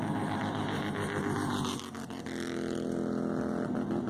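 Engines of Bandolero race cars running on the track, a steady engine note standing out clearly in the second half. Wind is buffeting the microphone.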